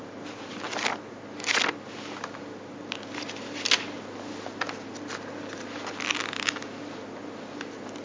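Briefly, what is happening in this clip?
Thin Bible pages rustling and flipping as the book is opened and leafed through: a few short papery swishes.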